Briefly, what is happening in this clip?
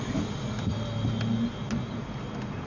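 Handling noises of a windshield crack-repair injector tool being worked by a gloved hand against the glass: a few light clicks.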